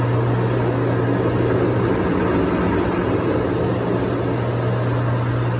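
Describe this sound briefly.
Hydromassage bed running: its pump and water jets make a steady low hum with a rushing wash over it that swells and eases slightly.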